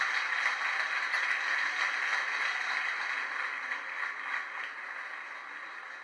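Lecture-hall audience laughing and clapping in a dense, even crowd noise that slowly dies away over the last couple of seconds.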